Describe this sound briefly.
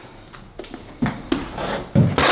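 Plastering straightedge and float scraping and smearing fresh interior plaster across a wall, filling the holes left after spraying.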